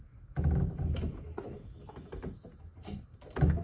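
A few soft plastic clicks and knocks as the cap is pushed back onto the top of a 3D-printed hydroponic tower.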